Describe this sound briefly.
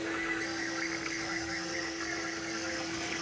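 Desktop CNC router's spindle running with a steady tone while a small drill bit bores into a wooden workpiece.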